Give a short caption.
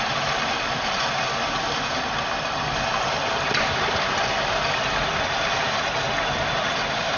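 Water from a garden hose pouring steadily into a plastic bucket of pea seeds in a mesh bag, rinsing the bleach sanitizer off them.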